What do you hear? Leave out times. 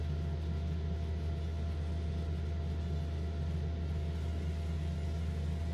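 A fiber laser marking text, with the fume-extractor exhaust drawing through the duct above it: a steady machine hum with a constant low drone and a faint thin whine above it, unchanging throughout.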